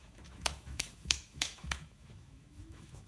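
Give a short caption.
A puppy bumping into the handheld phone.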